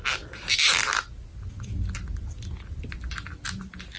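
Plastic joints of a NECA Punk Frog action figure creaking and clicking as the limbs are bent by hand, with fingers rubbing over the figure. There are two short scratchy rustles in the first second, then faint, irregular small clicks.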